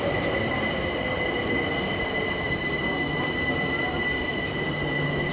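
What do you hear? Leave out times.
Electric trains at a station platform.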